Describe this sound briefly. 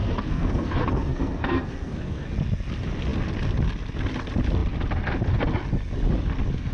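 Trek Slash 9.8 mountain bike descending a rocky dirt trail: tyres rolling over rock and loose gravel, with the chain and frame rattling in many small knocks throughout. Wind buffets the camera microphone.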